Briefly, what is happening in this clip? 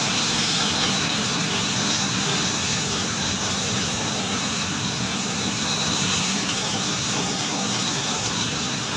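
Onion, garlic, flour and milk sizzling in a hot frying pan as a spatula stirs them, over a steady low mechanical hum.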